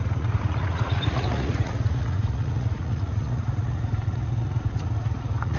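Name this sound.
motorcycle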